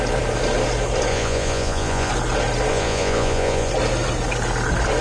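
Aquarium siphon hose draining tank water into a plastic bucket: a steady, thin pouring trickle. The flow is slow, which the keeper takes for a clog somewhere in the line.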